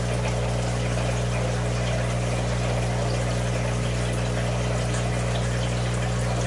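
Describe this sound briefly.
Aquarium pump humming steadily, with a light trickle of moving water.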